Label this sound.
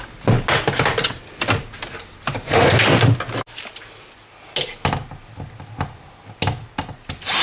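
cordless drill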